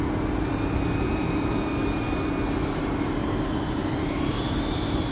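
Small FPV cinewhoop drone's motors and ducted propellers buzzing in flight, with a whine rising in pitch near the end as the throttle goes up. A steady low rumble lies under it.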